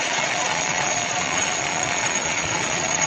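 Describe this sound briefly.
Wind and sea noise rushing around a sailing catamaran's cockpit in strong wind.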